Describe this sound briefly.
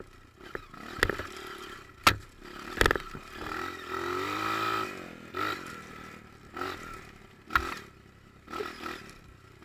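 Dirt bike engine revving up and down in repeated swells as it is ridden over a rough sandy trail. Frequent sharp knocks and rattles come from the bike jolting over the uneven ground.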